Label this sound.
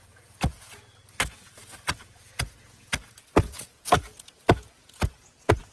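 chopping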